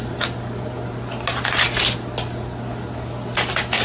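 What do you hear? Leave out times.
Tarot cards handled on a wooden table: scattered short slides and light taps of card stock, in several small clusters, over a steady low hum.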